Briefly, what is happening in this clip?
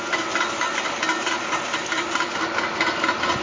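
MTZ-82.1 tractor's four-cylinder diesel running steadily while its mounted rotary ice cutter chips road ice, a dense, irregular clatter of cutter teeth striking ice over the engine's drone.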